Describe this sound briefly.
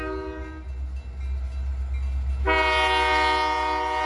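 Diesel locomotive air horn sounding four long blasts for a grade crossing.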